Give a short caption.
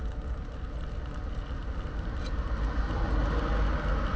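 Hot water poured in a steady stream from a kettle into a paper food cup.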